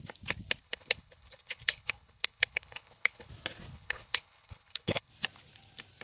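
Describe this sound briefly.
Knife dicing a peeled tomato on a wooden cutting board.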